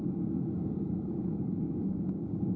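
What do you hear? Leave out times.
Steady cabin drone of a Garuda Indonesia Boeing 737-800 in its climb after takeoff: jet engines and rushing airflow heard from a window seat over the wing. A deep, even roar with no changes.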